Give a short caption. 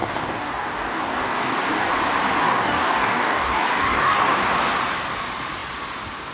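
Cars passing on a wet road, tyres hissing on the wet surface.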